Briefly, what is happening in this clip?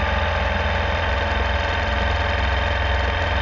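Ural Classic sidecar motorcycle's air-cooled boxer-twin engine running steadily while riding at an even speed.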